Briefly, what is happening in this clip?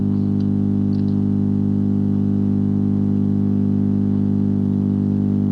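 Steady low hum made of several fixed tones held at one level, with a few faint clicks and ticks over it.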